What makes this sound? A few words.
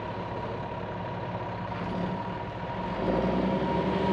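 truck engine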